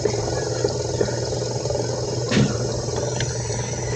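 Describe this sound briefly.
Steady room and TV hum.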